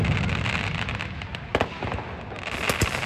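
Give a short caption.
Aerial fireworks display: many sharp bangs and crackles from bursting shells, one after another, over a continuous low rumble.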